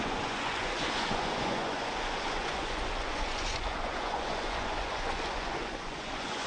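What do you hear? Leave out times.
Sea surf washing onto a beach in repeated swells, with wind rumbling on the microphone.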